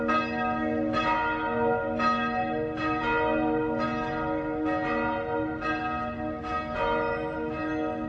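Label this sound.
church bell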